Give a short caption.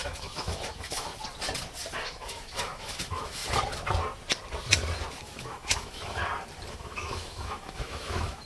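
Two dogs playing together in snow, with dog vocalisations and scuffling throughout.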